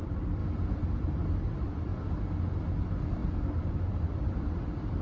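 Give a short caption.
Car driving at highway speed through a road tunnel: steady low tyre and engine rumble heard from inside the cabin.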